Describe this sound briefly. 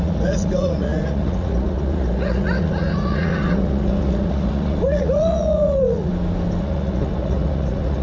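The 1996 Lexus SC300's turbocharged 2JZ-GTE inline-six, heard from inside the cabin, climbs in revs at full throttle in a fourth-gear pull with a rushing noise.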